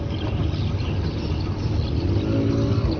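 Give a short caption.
Wooden speedboat's twin 200 hp engines running at low speed as the boat closes in on the dock.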